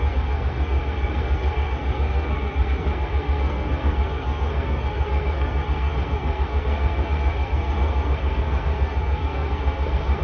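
Room tone: a steady low hum with faint background hiss and no distinct events.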